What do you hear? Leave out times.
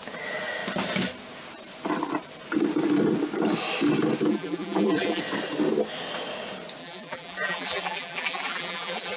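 Handling noise of a beaded necklace being taken off a fabric-covered display bust: rustling with light clicks of beads and metal tubes against one another.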